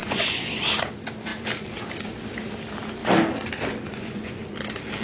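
Scattered small clicks and rustles of hands working at plastic toy packaging, cutting the bands off a toy string gun, with a short vocal sound about three seconds in.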